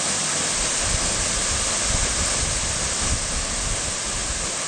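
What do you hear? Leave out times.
Steady rush of a waterfall about 30 m high, the Cascata del Pesegh fed by the Valmolina torrent, crashing onto rock and into its pool. A few brief low thumps on the microphone.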